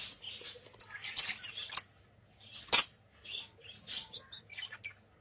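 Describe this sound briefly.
Small caged parrots, lovebirds among them, chattering in repeated bursts of high chirps.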